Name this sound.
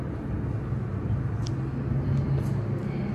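drone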